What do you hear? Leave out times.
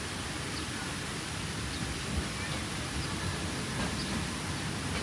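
Steady outdoor street ambience: an even background wash of city noise, with a few faint bird chirps and an occasional click.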